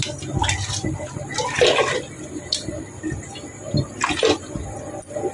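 Rice poured from a steel bowl into a pot of boiling, spiced water: faint bubbling and splashing, with a few short splashes as it goes in.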